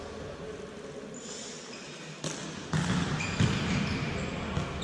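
Futsal balls being kicked and bouncing on a hardwood court, giving several sharp knocks, mixed with short high squeaks of shoes on the floor.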